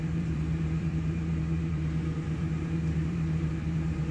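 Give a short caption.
Steady, even drone of a running engine or motor, low and unchanging in pitch, with a few faint clicks.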